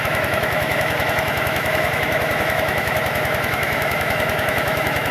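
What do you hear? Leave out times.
Kubota RT120 single-cylinder diesel engine on a two-wheel walking tractor, running steadily under load in a rapid, even chatter as the tractor pulls through deep paddy mud.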